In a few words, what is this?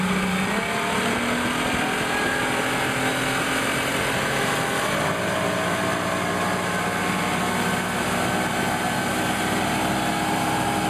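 outboard motor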